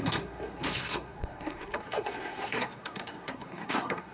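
A 5.25-inch floppy disk is pushed into an Apple Disk II drive and the drive's door lever is clicked shut: irregular plastic clicks and clacks. One sharp click comes about one and a half seconds in, and a low hum cuts off with it.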